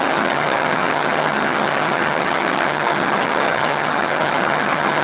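Small creek's water running, a steady, even rushing.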